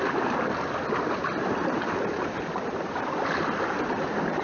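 Sea water sloshing and washing against the rocks: a steady rush with scattered small splashes and clicks.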